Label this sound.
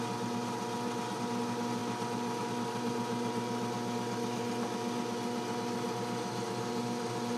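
faceting machine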